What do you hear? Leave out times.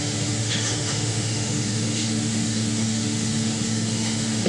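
Food frying in a large wok of hot oil, a steady sizzle, with a utensil stirring it and knocking against the pan now and then. A steady low hum runs underneath.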